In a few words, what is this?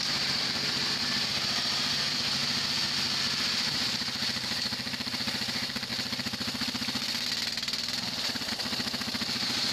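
ATV engine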